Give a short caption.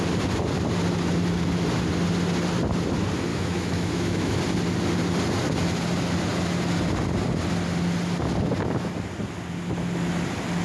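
Motorboat engine running steadily at speed with a constant low hum, over the rush of the churning wake and wind buffeting the microphone.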